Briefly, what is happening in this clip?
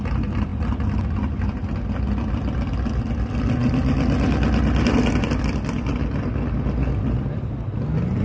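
Turbocharged 2004 Chevy Cavalier's 2.4-litre LE5 four-cylinder making a drag-strip launch at 13 psi boost.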